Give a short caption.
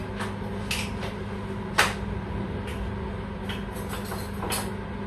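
A kitchen drawer is pulled open and rummaged through: scattered clicks and knocks of items being moved about.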